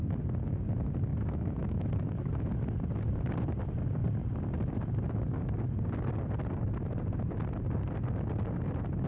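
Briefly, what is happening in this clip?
Wind rushing over a phone microphone on a moving motorcycle, mixed with the motorcycle's running engine and road noise.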